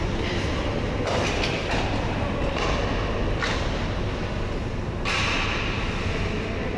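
Ice hockey skate blades scraping and cutting on the ice, several sharp scrapes with a short hiss after each, the loudest about five seconds in, over a steady low rumble of the rink hall.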